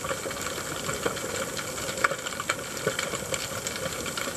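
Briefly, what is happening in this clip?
Underwater ambience picked up by a camera in its housing: a steady hiss and hum with scattered crackling clicks.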